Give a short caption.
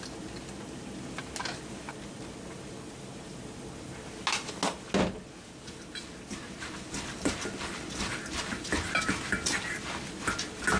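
Stainless steel kitchenware clattering and clinking: a manual food chopper's parts, a metal bowl and a colander being handled and set down.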